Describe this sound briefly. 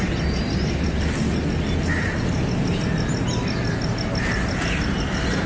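Outdoor hilltop ambience: a steady low rumble with scattered short bird calls.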